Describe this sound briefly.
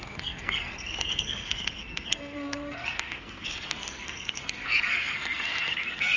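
Laysan albatross chick begging at its parent's bill amid a calling albatross colony.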